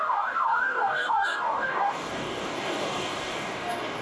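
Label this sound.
siren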